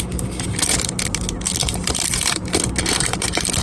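Foil wrapper of an SP Signature Edition Legends hockey card pack being peeled and torn open by hand: uneven, crackly crinkling and tearing that comes and goes in quick spurts.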